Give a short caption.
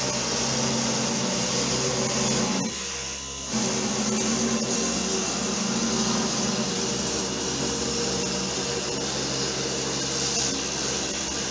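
Homemade CNC router's 775 DC motor spindle running steadily while its cutter mills through plywood.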